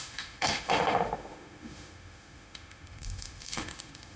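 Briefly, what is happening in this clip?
A snap-off utility knife blade cutting and prying into a bar of soap, with sharp crackling clicks and snaps as pieces of its hard outer layer break away. The crackles come in irregular clusters with short quiet pauses between.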